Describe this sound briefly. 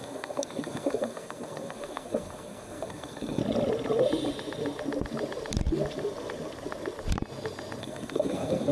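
Scuba regulators underwater.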